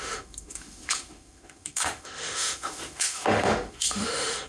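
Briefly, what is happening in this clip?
Close-miked chewing and biting of gravy-coated chicken lollipops and rice: a dense run of irregular wet mouth clicks and smacks, with a few louder bites.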